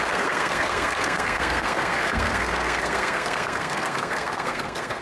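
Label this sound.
applause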